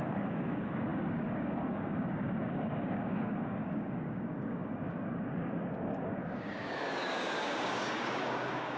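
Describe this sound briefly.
Southwest Airlines Boeing 737 jet engines as the airliner passes low overhead on final approach, the sound sweeping down as it goes by. A loud, steady low rumble follows as it rolls out on the runway after landing.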